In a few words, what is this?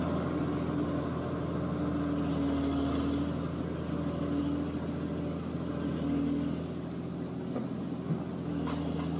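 truck engine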